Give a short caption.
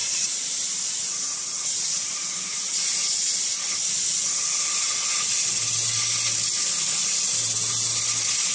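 ACCTEK fiber laser tube-cutting machine cutting 25 mm square steel tube.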